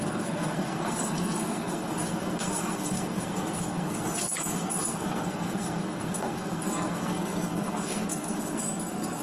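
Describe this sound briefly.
German Shorthaired Pointer and Weimaraner puppies play-wrestling: continuous low play growling with scuffling, and collar tags jingling now and then.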